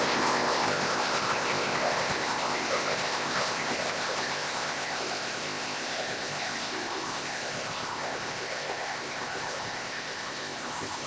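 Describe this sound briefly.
Stream water cascading over boulders in small waterfalls: a steady, full rush of water.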